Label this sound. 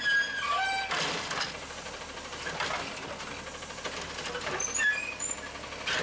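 garbage truck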